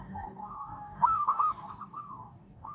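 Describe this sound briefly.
Zebra dove (perkutut) calling.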